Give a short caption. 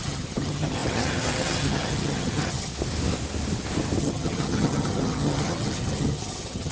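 Wind rushing over the camera's microphone as it moves down a ski slope.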